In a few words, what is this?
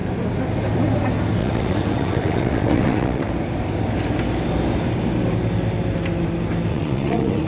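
bus engine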